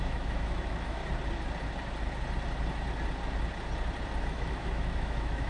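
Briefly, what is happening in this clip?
Lorry engines idling close by, a steady low rumble.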